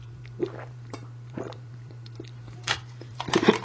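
A person drinking from a plastic bottle: a few faint swallows and mouth sounds spaced about half a second apart, with a small cluster near the end as the drink finishes.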